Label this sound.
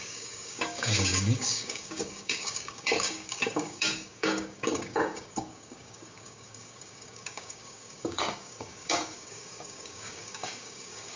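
frying pan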